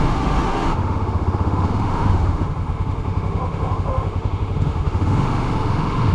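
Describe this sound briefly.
Suzuki DRZ400SM's single-cylinder engine running under way, with wind noise on the microphone.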